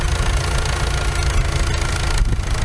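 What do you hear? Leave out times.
Farm tractor engine running steadily at close range as the loader tractor drives past.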